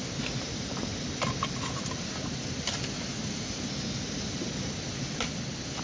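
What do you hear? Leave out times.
A hoe chopping into loose, damp soil.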